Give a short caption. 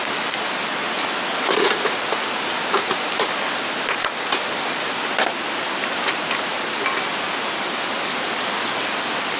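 Steady rush of a river under scattered knocks and clinks of camping gear being handled and set down on a folding table.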